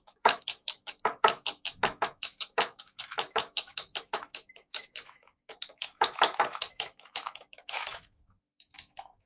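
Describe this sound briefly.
A long spoon stirring ice cubes in a tall glass of sparkling water, clinking quickly and repeatedly against the glass and ice.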